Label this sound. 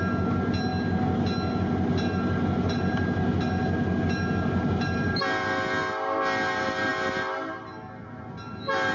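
locomotive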